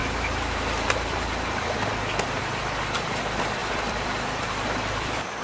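Heavy rain falling steadily, with scattered sharp ticks of individual drops. A low steady hum runs underneath and cuts off near the end.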